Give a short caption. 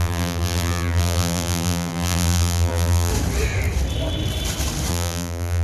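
Thin plastic carrier bag rustling and crinkling as it is handled and gathered at the neck.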